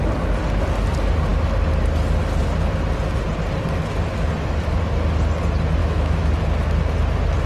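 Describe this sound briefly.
Steady low drone of the engines of the Japan Coast Guard patrol ship PLH21 Fusou passing close by, under a continuous rushing hiss.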